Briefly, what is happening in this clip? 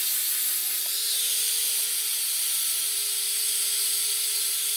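Angle grinder with a sanding disc running steadily against a steel hatchet head, a high whine over a gritty hiss.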